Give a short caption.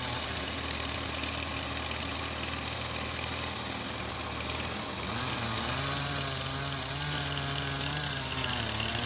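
Chainsaw running and cutting into a tree trunk.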